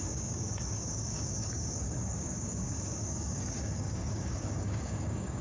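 Cicadas singing in chorus, a steady high-pitched drone throughout, over a low background rumble. A sharp click comes near the end.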